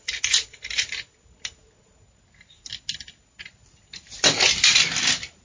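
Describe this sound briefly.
Small toy cars being handled: scattered clicks and rattles of hard plastic and metal in the hand.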